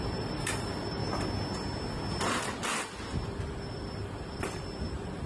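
Factory floor noise: a steady low rumble with a few metal clanks and a short scraping rattle about two seconds in, as a loaded rotomolding mold is handled on a steel cart.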